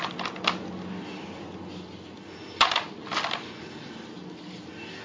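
Wooden agarwood beads clicking and clattering against each other as they are handled. A few light clicks come near the start, and a sharp click about two and a half seconds in is followed by a brief clatter.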